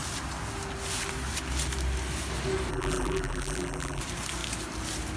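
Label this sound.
leaves rustling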